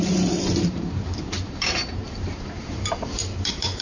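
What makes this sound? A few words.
chopsticks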